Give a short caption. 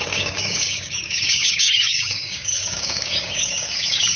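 A flock of budgerigars chattering nonstop, a loud, dense mass of high chirps and warbles from many birds at once.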